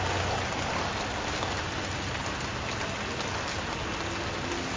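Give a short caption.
Steady hiss of rain falling, with scattered drops ticking.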